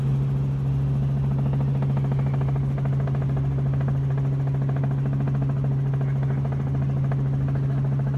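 Helicopter turbine and rotor running steadily, heard from inside the cabin: a strong, steady hum with a fast, even pulsing of the blades, as the helicopter comes in low toward its landing pad.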